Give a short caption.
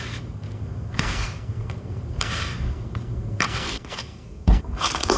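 Hands handling small plastic fans and their cardboard packaging on a tabletop.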